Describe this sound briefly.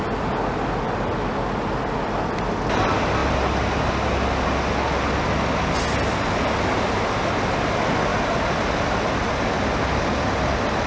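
Steady noise of road traffic and idling buses, with a low hum in places; the noise changes abruptly a few times where shots are cut together.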